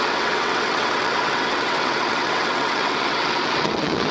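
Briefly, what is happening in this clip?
Loud, steady machinery noise of a ship's engine room, with diesel engines running.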